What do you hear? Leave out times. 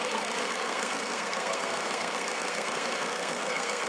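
Engines idling steadily, a loud continuous engine noise with a faint steady hum running through it.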